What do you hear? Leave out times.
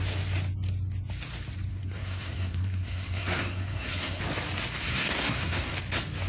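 Tissue paper rustling and crinkling in short, scattered spells as a Shih Tzu noses and paws through it, over a faint steady low hum.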